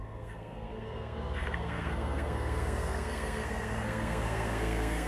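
Road traffic passing close by: a small van and then a small dump truck drive past, engines running over tyre noise, growing louder from about a second in.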